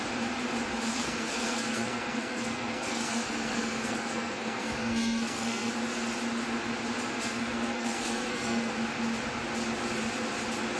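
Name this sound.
machinery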